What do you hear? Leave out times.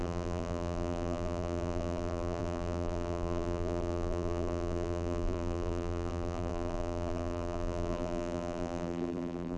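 Asphalt paving machinery running steadily.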